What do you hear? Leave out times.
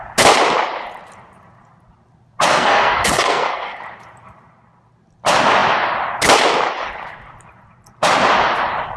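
FN 509 9mm semi-automatic pistol firing a string of ten single shots, each a sharp report with a long echoing tail.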